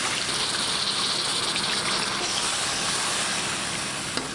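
Tamarind water poured into a hot pan of brinjal and spice masala frying in oil, hissing and sizzling as it hits, then dying down toward the end; a spoon knocks against the pan once near the end.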